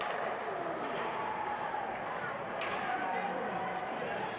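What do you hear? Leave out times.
Ice hockey game sound in a rink: a steady murmur of spectator voices, broken a few times by sharp knocks of sticks and puck on the ice and boards.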